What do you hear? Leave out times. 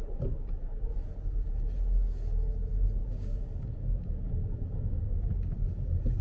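Car driving slowly along a city street: a steady low rumble of engine and road noise, with a couple of brief knocks.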